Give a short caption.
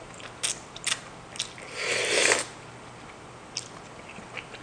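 Close-up mouth sounds of eating udon noodles.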